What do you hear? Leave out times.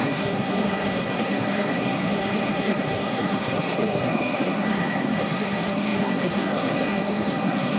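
Helicopter engine and rotor noise heard from inside the cabin in steady flight: a loud, even drone with a steady high whine over it.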